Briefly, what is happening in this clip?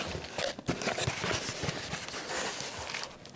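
Packaging being handled by hand: a plastic-wrapped pack of paper coffee filters and plastic bubble wrap crinkling, and cardboard sliding and rubbing. It goes on nearly the whole time, with a few short pauses.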